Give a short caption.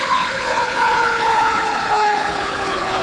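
A siren sounding one long, unbroken tone whose pitch falls slowly and steadily.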